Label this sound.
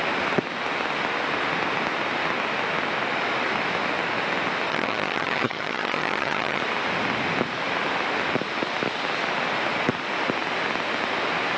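radio static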